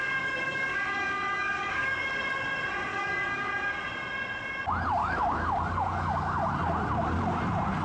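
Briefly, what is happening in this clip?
Ambulance siren sounding a two-tone hi-lo pattern, switching steadily back and forth between two notes.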